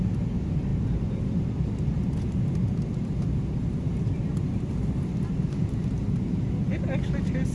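Steady low drone of an airliner cabin in flight, engine and air noise, with faint crinkling of aluminium foil being pulled off a meal tray.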